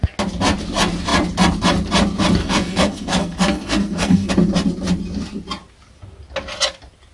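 Hand screwdriver driving a screw into a boiler's sheet-metal combustion cover: a fast, even run of rasping clicks for about five seconds, then two brief scrapes a second later.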